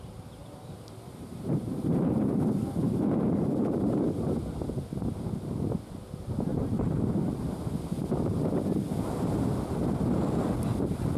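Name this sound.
wind noise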